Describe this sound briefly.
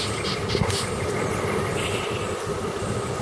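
Presumed female yellow-billed cuckoo cooing.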